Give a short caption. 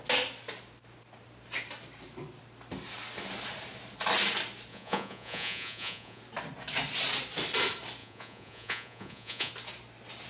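Irregular knocks, clicks and rustling of hands working against a wooden kitchen cabinet frame while masking it with tape and paper.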